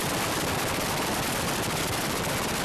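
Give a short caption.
Speedboat engines running at speed, loud and steady, with wind buffeting the microphone and water rushing past the hull.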